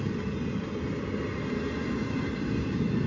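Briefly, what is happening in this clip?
Norfolk Southern intermodal container train's well cars rolling past, a steady, loud rumble and clatter of wheels on rail with a steady tone running through it.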